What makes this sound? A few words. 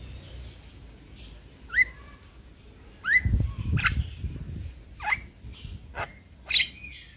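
myna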